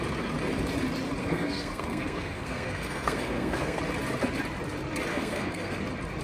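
Steady indoor supermarket noise, with a wire shopping trolley rolling over a tiled floor as it is pushed along.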